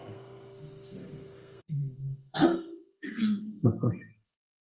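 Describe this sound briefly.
Acoustic guitar's last chord ringing and fading.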